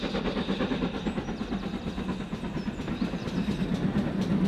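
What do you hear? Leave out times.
A train on a heritage railway approaches and grows steadily louder.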